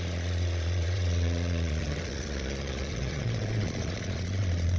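Tractor engine idling steadily, a low, even running sound.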